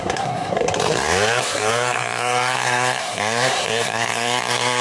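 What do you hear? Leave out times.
Two-stroke chainsaw ripping a coconut-palm log lengthwise into boards, its engine speed rising and falling with the cut.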